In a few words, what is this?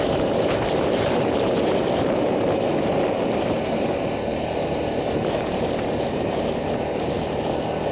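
ATV engine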